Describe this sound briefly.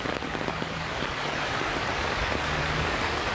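Steady rain falling on leafy forest trees and a wet wooden boardwalk: a dense, even patter of countless drops.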